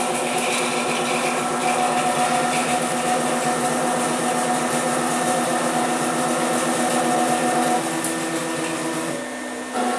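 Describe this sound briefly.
Electric motors of a wall-painting robot running as it drives its paint roller over the wall: a steady whine made of several fixed tones.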